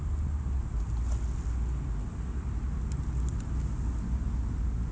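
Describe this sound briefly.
Wind buffeting a small camera's microphone: a loud, steady low rumble.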